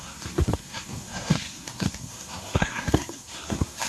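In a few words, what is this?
footsteps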